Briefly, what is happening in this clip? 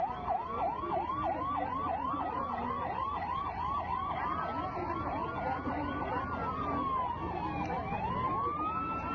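Several emergency-vehicle sirens from ambulances and airport fire trucks sound together.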